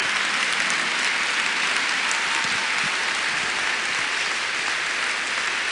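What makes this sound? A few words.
applause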